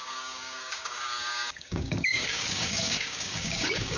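A steady hum for about two seconds, then shower water running with an even hiss, starting suddenly about two seconds in, with a brief squeak near the end.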